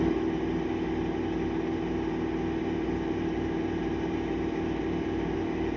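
Steady mechanical hum at an even level, with one strong low tone over a fainter low drone.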